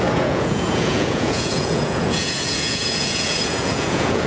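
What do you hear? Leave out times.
Freight train of autorack cars rolling past close by: steady wheel-on-rail rumble.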